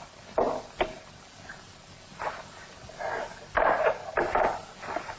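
A run of irregular knocks and scuffs, the loudest about three and a half seconds in.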